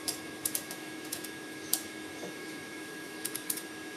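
A clamp meter's rotary selector dial being turned and the meter handled: a run of sharp plastic clicks, several in the first two seconds and a quick cluster of three near the end.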